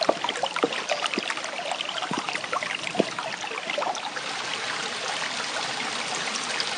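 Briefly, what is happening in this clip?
Running water trickling and splashing, with scattered sharp drips and splashes.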